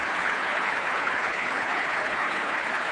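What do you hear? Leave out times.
A large audience applauding steadily and loudly.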